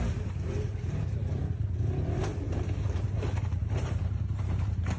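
Side-by-side UTV engine running hard at high revs under load on a steep dirt climb, with a few sharp knocks about halfway and near the end as the machine tips over.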